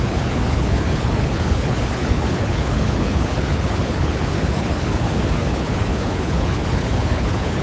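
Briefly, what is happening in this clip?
Steady pink noise: an even, unbroken hiss weighted toward the low end.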